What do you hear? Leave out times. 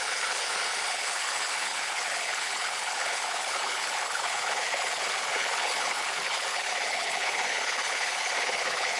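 A few light knocks.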